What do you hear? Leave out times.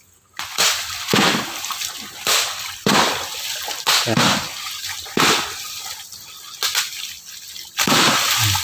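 Long poles slapping the surface of a shallow pond, about a dozen sharp splashing smacks at an uneven pace: the water is being beaten to herd fish toward a waiting net.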